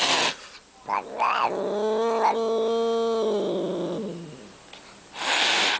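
White Scottish Fold cat hissing and growling as a warning: short hisses early on, a long drawn-out growl lasting a couple of seconds, then a loud hiss near the end.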